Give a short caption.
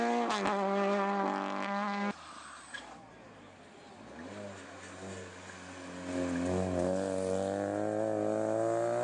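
Small hatchback race cars, among them a Zastava Yugo, accelerating hard uphill one after another, engines revving high with short dips in pitch at each upshift.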